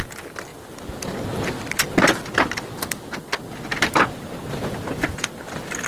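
Scattered clicks and light knocks from a wired socket board and hand tools being handled on a wooden table, the loudest about one and a half to two seconds in and again near four seconds in.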